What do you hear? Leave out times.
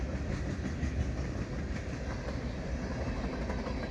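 Freight train cars rolling past: a steady rumble and clatter of steel wheels on the rails from covered hoppers, boxcars and tank cars.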